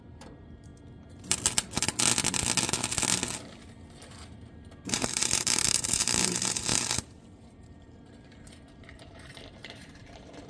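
Wire-feed welder arc crackling as it welds a thin sheet-steel floor patch panel, in two bursts of about two seconds each with a short pause between.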